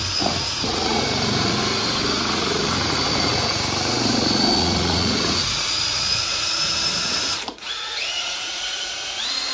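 Cordless drill spinning a paddle mixer in a bucket of pond top coat, mixing in the catalyst: a steady motor whine. Near the end it stops briefly, then starts again and speeds up in steps.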